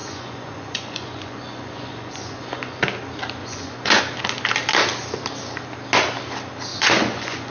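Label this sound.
blister pack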